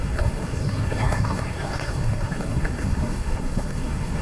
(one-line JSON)
{"title": "Lithuania, Sudeikiai, at the lake", "date": "2013-05-19 13:50:00", "latitude": "55.62", "longitude": "25.68", "altitude": "141", "timezone": "Europe/Vilnius"}